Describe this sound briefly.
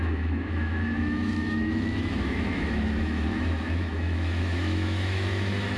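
Race truck engine heard from inside the cab while lapping a short oval, under a steady heavy drone.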